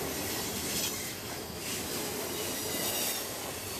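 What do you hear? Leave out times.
CSX double-stack container train passing close by: steady rolling rumble and clatter of wheels on rail, with brief high-pitched wheel squeals.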